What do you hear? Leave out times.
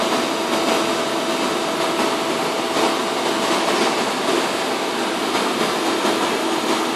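Steady machinery hum of a hydraulic-drive HF (radio-frequency) conveyor-belt welder running.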